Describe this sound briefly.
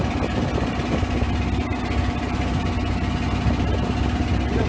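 A wooden boat's inboard engine running steadily, a constant low rumble with a steady hum over it.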